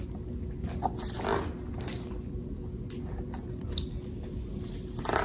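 Pages of a hardcover picture book being handled and turned: a few soft, brief paper rustles, the longest near the end as a page is flipped over.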